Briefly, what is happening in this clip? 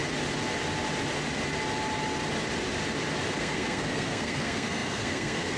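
WashTec SoftCare2 Pro rollover car wash gantry running its drying blowers over a car: a loud, steady rush of air with a faint high whine, unchanging throughout.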